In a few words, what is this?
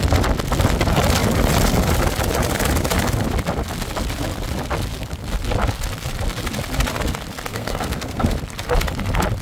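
wind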